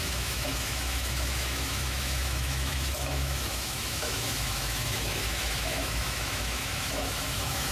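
A flat spatula stirring and scraping eggplant, potato and fish head frying in a kadai, the food sizzling over a steady low rumble.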